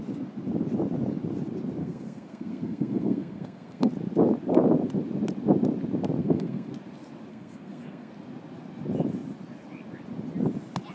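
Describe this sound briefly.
Indistinct chatter of children at play.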